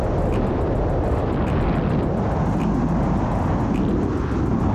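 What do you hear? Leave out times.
Steady wind rush over the microphone with tyre and road noise from a Nanrobot D6 electric scooter riding at speed on an asphalt path.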